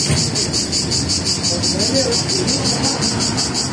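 A cicada singing in the tree canopy: a loud, high-pitched buzzing chirr, pulsed at an even rate of about eight pulses a second without a break. A faint low rumble lies underneath.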